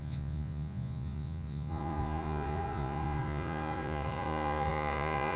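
First-generation Nathan K5HLL five-chime air horn on a GE ES40DC locomotive sounding one long blast. It starts about one and a half seconds in and holds for about four seconds, growing louder toward the end, over a steady low rumble.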